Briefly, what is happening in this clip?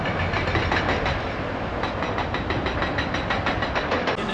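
Heavy quarry machinery such as excavators and loaders running in a steady mechanical din that shifts abruptly several times.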